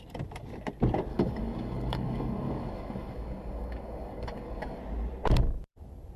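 Car cabin with the engine running, a few sharp clicks and knocks, then one loud car-door thump about five and a half seconds in.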